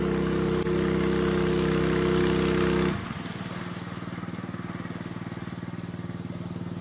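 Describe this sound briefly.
Small gasoline outboard motor running steadily as it pushes a small boat along.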